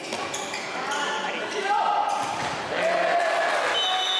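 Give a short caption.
A handball bouncing on the wooden floor of a sports hall as it is dribbled and passed. Players' shouts and voices echo through the large hall around it.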